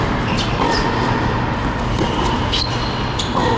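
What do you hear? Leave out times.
Tennis rally on an indoor hard court.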